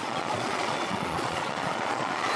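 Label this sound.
train horn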